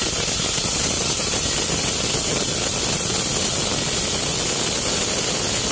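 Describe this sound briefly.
Band sawmill's blade cutting lengthwise through a teak log: a loud, steady hissing saw noise over the mill's running machinery. Its tone changes abruptly a few times.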